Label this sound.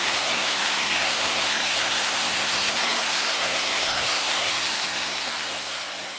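stream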